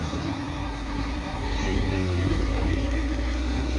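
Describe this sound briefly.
Caterpillar 120K2 motor grader's diesel engine running steadily with a deep drone as its blade spreads and levels a granular sub-base gravel layer, with the gravel crunching and scraping under the blade and tyres.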